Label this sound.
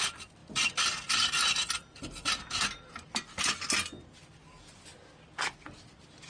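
power tool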